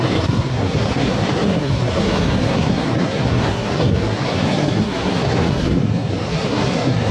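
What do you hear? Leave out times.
Waterfall pouring: a steady, loud rush of falling water.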